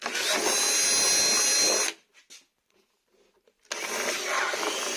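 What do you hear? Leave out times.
Electric drill with a small bit boring a pilot hole through a plastic RC car body shell.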